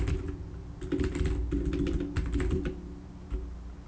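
Typing on a computer keyboard: a quick, irregular run of key clicks, with a brief lull about half a second in.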